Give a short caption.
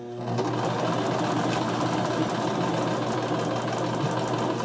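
Electric home sewing machine stitching a sheet of paper.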